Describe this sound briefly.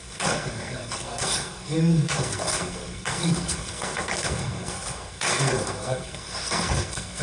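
Irregular sharp slaps and taps of bare hands striking and parrying bodies and arms during light sparring, with bare feet shuffling on foam mats.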